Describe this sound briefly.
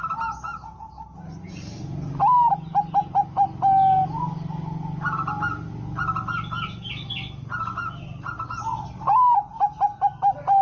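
Zebra dove (perkutut) cooing.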